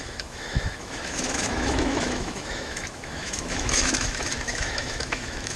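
Mountain bike riding fast over a dirt trail: steady tyre and wind rumble with the bike rattling and clicking over bumps, and a sharp thump about half a second in.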